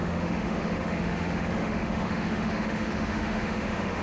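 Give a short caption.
Volvo EC700B excavator working while loading trucks: its diesel engine runs steadily under load.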